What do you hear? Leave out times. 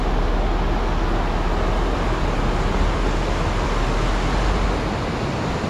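Rushing mountain creek tumbling over rocks, a steady hiss, over the low rumble of the Jeep crawling along the trail.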